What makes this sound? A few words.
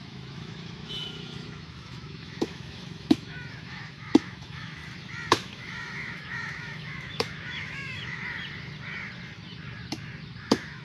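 birds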